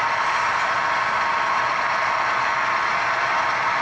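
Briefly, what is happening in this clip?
Model train running on layout track: a steady whirring from the locomotives' motors and the wheels on the rails, with a faint steady hum.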